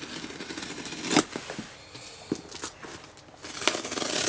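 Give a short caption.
Knife slicing and scraping through packing tape on a cardboard box, with small clicks and scrapes.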